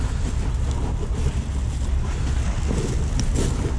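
Wind buffeting the microphone as a steady low rumble, over the wash of the sea against the shore.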